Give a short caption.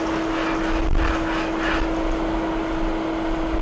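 Electric gantry crane's hoist running with a steady hum over a low rumble, with scattered metal clanks from the steel pipe mould hanging on its hook.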